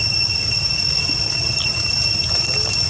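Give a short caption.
Insects droning: one steady high-pitched tone that never breaks, over a low rumble.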